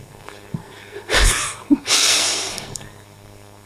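A man breathing out into a handheld microphone: a short breath with a low pop about a second in, then a longer, fading exhale.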